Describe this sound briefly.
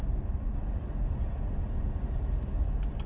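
Steady low rumble of a car's engine and tyres heard from inside the cabin while driving slowly on a snow-covered street.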